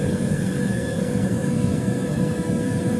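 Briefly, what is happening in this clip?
Running chiller air-conditioning unit: a steady machine whir with several steady whining tones over it.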